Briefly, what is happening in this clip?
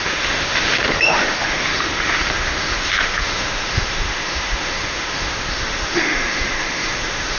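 Water splashing in short bursts as a hooked fish thrashes at the surface near the bank.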